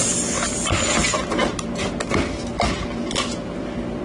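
Metal spoon scooping rice filling from a plastic tub and stuffing it into a hollowed vegetable: a brief rustle at the start, then about five light clicks and knocks of the spoon, roughly one every half second.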